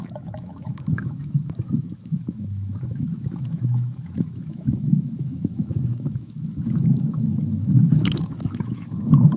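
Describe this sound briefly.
Muffled low rumble of seawater heard through a camera held just below the surface.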